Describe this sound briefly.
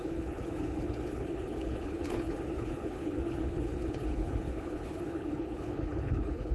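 Wind buffeting the microphone of a bicycle-mounted phone as the bike rolls along a paved road, with a steady hum underneath.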